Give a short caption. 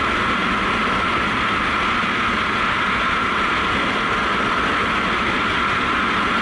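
Honda CRF250L's single-cylinder four-stroke engine running steadily at cruising speed on the road, mixed with wind and tyre noise, heard from the moving bike.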